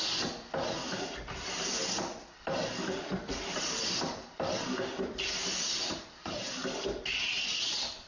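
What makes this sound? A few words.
hand plane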